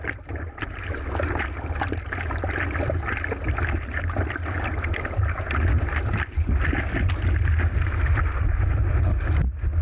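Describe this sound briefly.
Seawater rushing and splashing over a surfboard with a GoPro on its nose, under heavy low wind buffeting on the microphone.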